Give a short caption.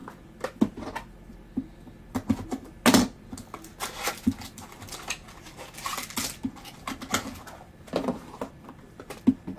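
Baseball trading cards handled and flicked through by hand: irregular sharp clicks and taps.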